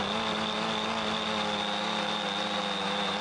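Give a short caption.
Dart 450 quadcopter's four electric motors and propellers heard from the onboard camera: a steady buzzing hum with a high whine on top.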